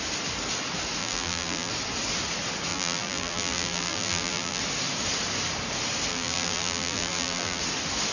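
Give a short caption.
Steady, even hiss of background noise that does not change.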